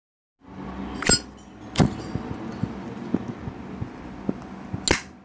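Zippo lighter's hinged metal lid being clicked open and snapped shut: three sharp metallic clicks with a brief ring, about a second in, about one and a half seconds in and near the end, the first the loudest, with faint ticking between.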